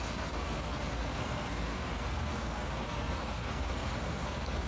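Steady low background noise with no distinct sound events, and one faint tick near the end.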